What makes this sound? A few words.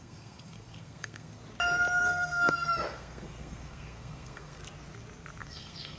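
rooster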